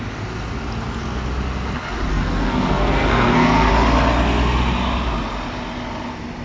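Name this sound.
bus engine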